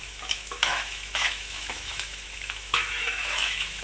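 Cashews, coconut pieces and raisins sizzling in ghee in a kadai, stirred with a metal spatula that scrapes across the pan a few times.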